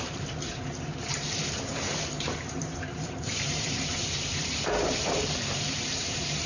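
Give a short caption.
Kitchen tap running steadily into a stainless steel sink while a plastic bowl and a cutting board are scrubbed with a sponge under the stream. A few sharp knocks of things against the sink come through.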